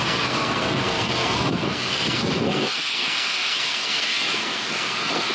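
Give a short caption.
Two International Harvester Axial-Flow combines, a 1979 IH 1460 and a 1988 Case IH 1640, each with a six-cylinder IH diesel, running at working speed while harvesting soybeans: a steady engine and machine drone.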